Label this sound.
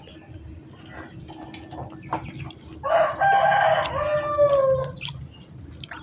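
rooster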